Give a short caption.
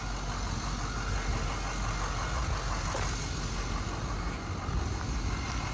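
Forklift engine running as it carries pallets to the box truck.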